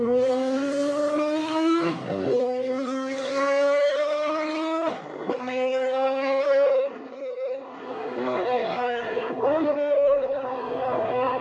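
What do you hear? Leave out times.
Maserati MC12 Corsa's V12 racing engine running hard, its pitch climbing through the gears and dropping sharply at each upshift, several times over.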